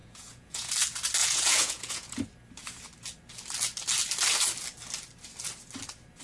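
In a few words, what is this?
foil wrapper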